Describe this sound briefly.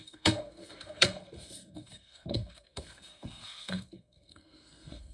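Handling noise: irregular clicks and light knocks of wooden coloured pencils against their metal tin, with paper rustling and sliding across a desk as a pencil is picked out.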